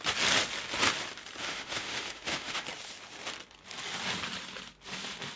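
Thin black plastic bag crinkling and rustling as it is unfolded and pulled open by hand. The loudest crackles come about half a second and half a second in.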